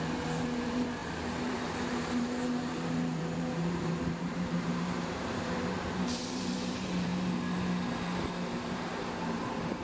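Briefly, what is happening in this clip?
ScotRail Class 170 Turbostar diesel multiple unit moving past the platform.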